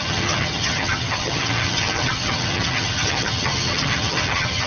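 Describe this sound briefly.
Automatic vial filling, plugging and capping machine running, faint: irregular light clicks and ticks from its mechanisms and vials over a steady low hum.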